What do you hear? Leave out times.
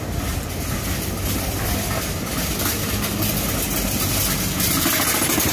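Busy street traffic noise heard while walking: a steady engine hum under general city din.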